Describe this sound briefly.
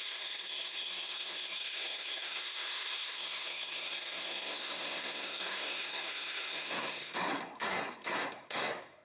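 Cutting the steel shell of an old hot water heater tank.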